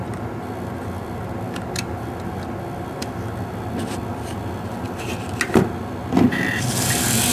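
Small handling clicks as wire leads are connected to a model locomotive's motor, with two sharp louder clicks just before six seconds in. About seven seconds in, the Athearn SD40's flywheel motor starts spinning under DCC decoder power with a steady high whir, a sign that the decoder is working on the bench test.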